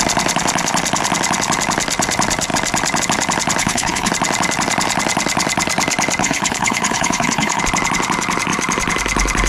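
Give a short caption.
Model M12B single-cylinder overhead-valve four-stroke model engine idling at a very low speed, firing in an even, steady rhythm of sharp pops.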